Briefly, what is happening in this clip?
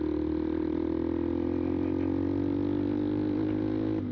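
Honda Bros 150 single-cylinder four-stroke motorcycle engine running under way on a rough dirt road, heard from on the bike.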